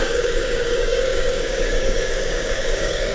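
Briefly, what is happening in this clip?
Boiling-water kitchen tap running hot water into a cafetière.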